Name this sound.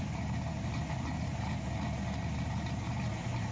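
car engine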